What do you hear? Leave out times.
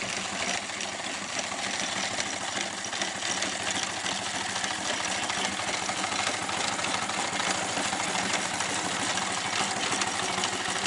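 A 4-inch scale Burrell agricultural steam traction engine running under steam and pulling a trolley with a rider.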